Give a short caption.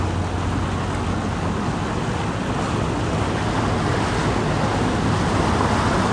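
Water rushing and splashing past a moving ship's hull, with gusts of wind on the microphone and a steady low engine hum underneath.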